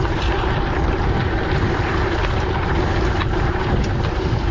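Mountain bike being ridden on an off-road trail: a steady rushing of wind on the microphone and tyre rumble, with scattered light clicks and rattles.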